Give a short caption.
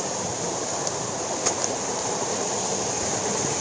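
Stream water rushing over rocks, a steady rush.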